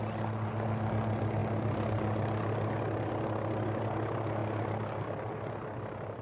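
Helicopter running close by as it lands, a steady engine-and-rotor hum under a rushing noise that eases off over the last second or so.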